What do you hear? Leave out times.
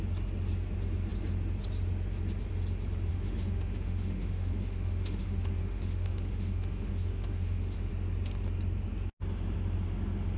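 Steady low rumble of an idling engine, with faint light clicks now and then.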